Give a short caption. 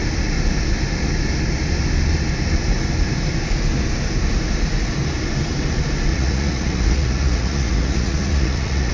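Car driving on a snow-covered road, heard from inside the cabin: steady engine and road noise with a low hum.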